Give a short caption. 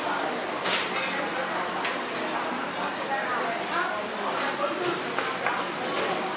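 Indistinct chatter of diners in a busy coffee shop, with scattered clinks of crockery and cutlery, including spoons and small sauce dishes knocking in a stainless steel bowl.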